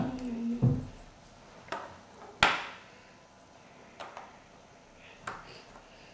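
Plastic LEGO bricks clicking and knocking against each other and the wooden tabletop as they are handled and pressed onto a green LEGO frame: a handful of sharp clicks, the loudest about two and a half seconds in. A brief low hum sounds near the start.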